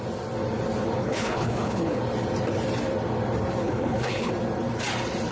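Steady low machine hum of a commercial kitchen, with a few short knocks and clatters from work at the counter.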